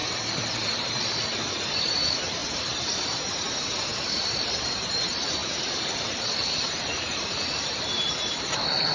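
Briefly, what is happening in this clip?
Insects chirping in short repeated high notes over a steady outdoor hiss.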